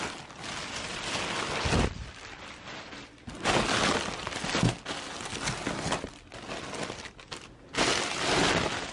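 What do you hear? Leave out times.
Cardboard shipping box being opened and unpacked: flaps scraping and plastic packaging crinkling in several noisy bursts, with a couple of dull thuds.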